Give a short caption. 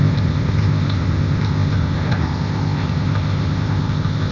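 Kubota BX2360 compact tractor's three-cylinder diesel engine running steadily.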